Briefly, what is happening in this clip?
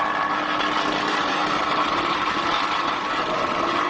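Engine-driven road-construction machinery running with a steady drone.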